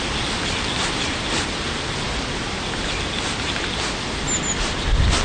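Steady rushing outdoor noise of wind ahead of a storm, with a few faint ticks. A brief high bird chirp sounds twice about four seconds in, and low thumps of wind buffeting the microphone start near the end.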